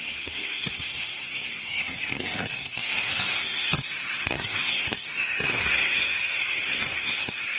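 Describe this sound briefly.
Electric angle grinder grinding steel at the hub of a cement mixer's belt pulley, where the bearing has failed: a steady high whine with rough chatter as the disc bites.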